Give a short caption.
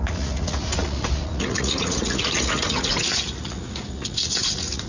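Ramyeon broth bubbling at the boil in a stainless pot on a portable butane stove, with many light clicks and taps of cooking.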